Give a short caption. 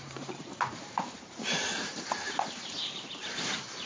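A small dog's jaws snapping shut at falling grass seed: about eight sharp, irregular clacks of teeth.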